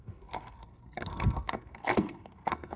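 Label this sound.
wire connectors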